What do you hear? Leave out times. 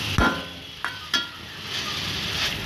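Perforated steel spatula stirring grated beetroot in a stainless steel kadai, clinking and scraping against the pan about a dozen times over a steady low sizzle of frying.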